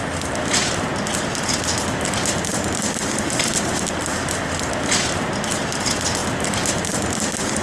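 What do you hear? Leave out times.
Wood fire of twigs and branches crackling faintly, with irregular sharp snaps over a low hiss.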